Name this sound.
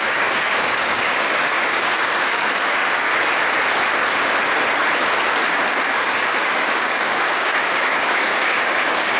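audience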